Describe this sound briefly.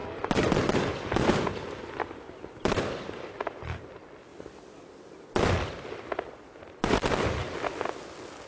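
Broekhoff Beyond Redemption 136-shot compound firework cake firing: a string of launch thumps and aerial bursts with crackle.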